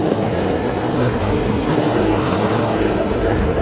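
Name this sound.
ocean waves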